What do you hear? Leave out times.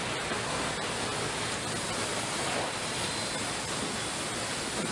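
Steady din of a car assembly line: a constant hiss-like roar of factory machinery and air.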